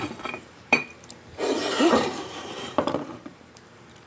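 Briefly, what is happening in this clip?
Cutlery clinking and scraping against plates and bowls.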